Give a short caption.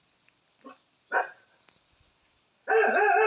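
Puppy barking: two short single yaps.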